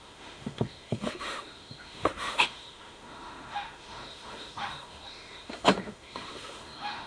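Scattered sharp knocks and taps of raw beef being cut and handled on a wooden board and dropped into an enamel bowl, the loudest about five and a half seconds in, with chickens clucking now and then.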